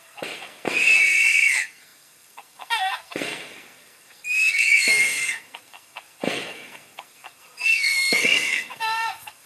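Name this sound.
eagle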